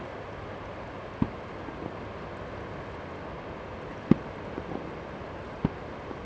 白沙屯漁港, Tongxiao Township - On the beach of the fishing port
On the beach of the fishing port, Sound of the waves, Fireworks sound
Zoom H2n MS+XY
Miaoli County, Tongxiao Township